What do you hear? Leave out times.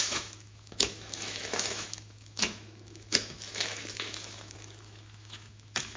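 Red slime mixed with foam beads being squeezed, folded and stretched by hand.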